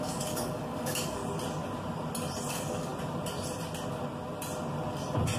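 Indesit front-loading washing machine turning its drum during a wash cycle: a steady hum with irregular light clinks, and a heavier thump about five seconds in.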